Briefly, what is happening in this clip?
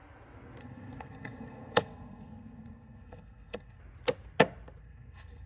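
Scattered sharp clicks and taps of a screwdriver and screw against the metal fan shroud as a screw is worked into place.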